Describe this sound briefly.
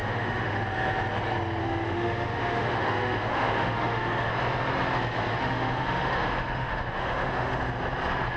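Ski-Doo Expedition 1200 4-TEC LE snowmobile's 1200 cc four-stroke three-cylinder engine running steadily under way.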